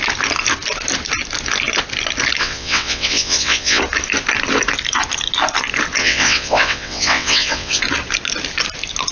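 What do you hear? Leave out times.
Close-miked chewing of raw yellowtail sashimi: continuous mouth and chewing sounds with many small sharp clicks.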